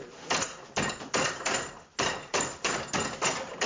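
Hands and forearms striking the arms of a wooden dummy: a fast, irregular run of hard wooden knocks, about three a second.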